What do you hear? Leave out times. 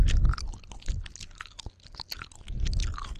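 ASMR ear-licking mouth sounds: many small wet clicks and smacks.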